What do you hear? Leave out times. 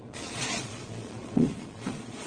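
Plastic grocery bags rustling and fruit and packages knocking against a refrigerator's plastic crisper drawer as groceries are loaded into it, with irregular knocks and bumps throughout.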